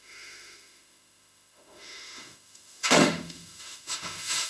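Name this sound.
slide hammer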